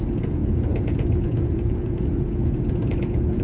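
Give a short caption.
Airbus A330-300 heard from inside the cabin while taxiing: the jet engines give a steady low rumble with a constant droning tone, and the wheels rumble over the taxiway.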